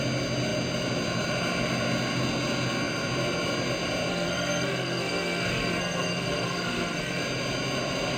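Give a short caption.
Steady underwater drone: a low hum with an even hiss and a few fixed high tones, unchanging throughout.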